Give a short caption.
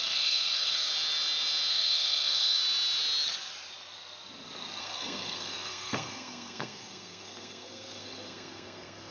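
A handheld electric power tool runs against metal with a loud hiss, in long stretches broken by short pauses.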